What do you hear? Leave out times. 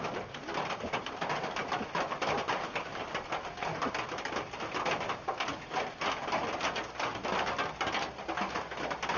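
Rain falling on a tin roof: a dense, even patter of many drop hits.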